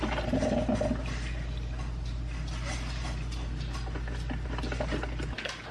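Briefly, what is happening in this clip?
Shower water running steadily in a small bathroom over a low hum, with a few bumps and knocks along the way.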